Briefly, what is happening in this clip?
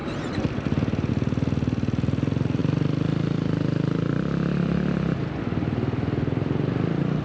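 Four-stroke motocross bikes revving and running around a supercross track, engines rising and falling as riders accelerate and jump.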